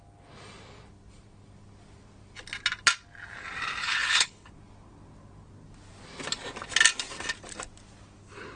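Small clicks and clinks of tiny metal and plastic parts being handled and fitted as an N gauge locomotive chassis is reassembled. There is a short rising scrape about three seconds in that cuts off sharply, and another cluster of clicks around seven to eight seconds.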